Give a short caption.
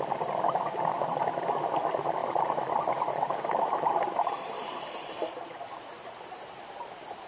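Scuba diver breathing through a regulator underwater: three long bubbling rushes of exhaled air, each with a short high hiss from the regulator.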